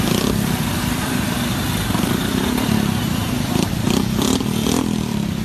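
Motorcycle engine running, a steady pulsing rumble, with a few short sharp sounds in the second half.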